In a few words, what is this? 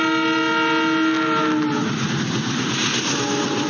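train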